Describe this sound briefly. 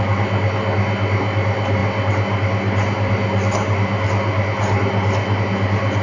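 Steady machine hum like a fan or air-conditioning unit running, with light, irregular scraping strokes of a kitchen knife shaving the skin off a bottle gourd.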